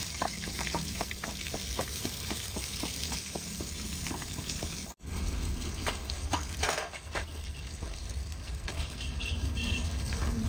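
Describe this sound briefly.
A black stone pestle pounding in a stone mortar, a quick string of knocks, gives way to a steady frying sizzle.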